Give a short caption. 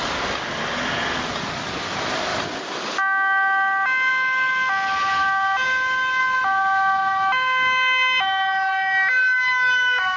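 Road traffic noise with a vehicle engine passing.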